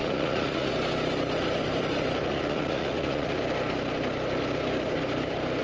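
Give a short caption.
The Coleman CT200U mini bike's 196 cc single-cylinder four-stroke engine running at a steady pitch while the bike is ridden along a gravel road, with a constant rush of wind and tyre noise over it.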